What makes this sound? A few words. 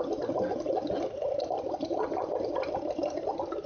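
bubbling liquid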